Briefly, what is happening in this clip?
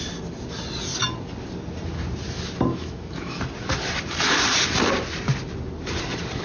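A diamond plate rubbed back and forth over a wet waterstone, a steady gritty scraping as the stone's face is flattened and cleaned.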